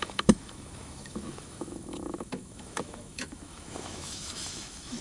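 Handling noises of a freshly landed crucian carp: a quick run of rapid ticks, a sharp knock about half a second in, a few scattered clicks and light rustling.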